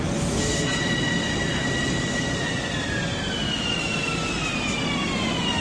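Long Island Rail Road electric multiple-unit train braking to a stop at the platform: a whine that glides down in pitch over a few seconds as the train slows, then levels off, over a steady rumble of wheels on rail.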